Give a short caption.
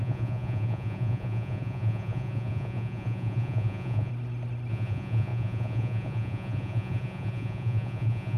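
Small electric-motor-driven lathe running steadily with a constant low hum, its tool bit taking a light cut on a spinning brass part.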